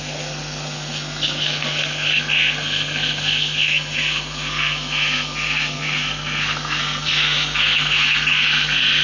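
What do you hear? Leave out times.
Animal calls.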